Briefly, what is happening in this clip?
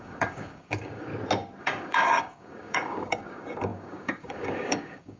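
Steel combination wrench (3/4 in, 19 mm) clinking on a hydraulic hose fitting as it is set on and worked to loosen the hose from the steering cylinder.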